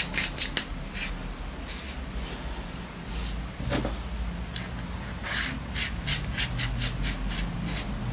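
Hands handling a small canister and metal tool parts at a table: light clicks and rubbing, with a sharper click about three and a half seconds in and a run of quick clicks in the second half.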